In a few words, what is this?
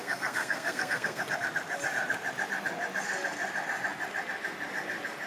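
model locomotive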